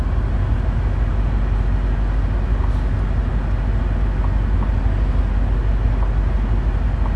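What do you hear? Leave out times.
Steady low drone of the 2022 BMW X6M cruising, its twin-turbo V8 and the road noise heard from inside the cabin, with no revving.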